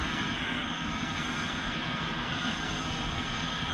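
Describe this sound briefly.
Learjet 45's twin Honeywell TFE731 turbofan engines whining steadily at taxi power, with several high tones over a low rumble.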